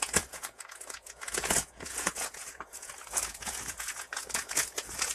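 Crinkling and crackling of a foil anti-static bag and foam packing sheets being handled and pulled apart, an irregular run of sharp crackles.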